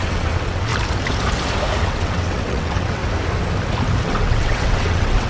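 Outdoor rain ambience: an even hiss of light rain with a few scattered drops ticking, over a steady low rumble.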